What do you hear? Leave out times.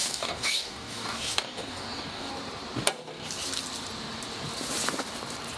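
Clicks and knocks of a van's rear-door trim panels being handled and pulled at their clips.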